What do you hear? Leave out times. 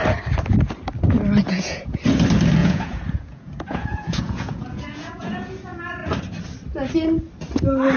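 Rustling, rubbing and clicking of a handheld phone camera being carried and moved about.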